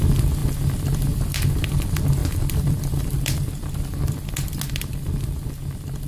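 Fireplace fire crackling: sharp, irregular pops over a steady low rumble, fading gradually.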